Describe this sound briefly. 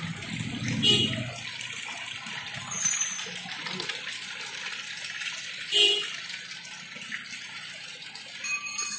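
Water pouring in a steady stream and splashing into fish tanks, a continuous hiss.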